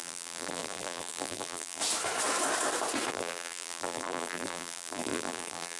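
Scratchy rustling and soft clicks as a Ragdoll cat rolls over, scrambles and turns around on a fabric recliner's upholstery. The sound comes in two irregular stretches and dies down near the end as the cat settles.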